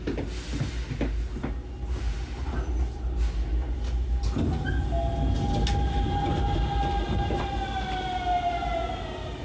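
Hankyu 7000 series commuter train running, with a low rumble and scattered clicks from the wheels over the rails. About four and a half seconds in, a whine comes in and slowly falls in pitch, fading near the end.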